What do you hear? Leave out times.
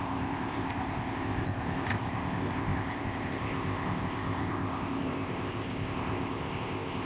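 Scania truck V8 diesel engine running steadily.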